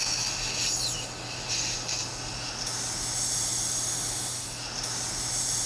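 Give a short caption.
Surgical suction aspirator hissing through a straight suction tip in the nose, clearing blood and mucus after sinus balloon dilation. The hiss rises and falls and cuts out briefly a couple of times as the tip moves.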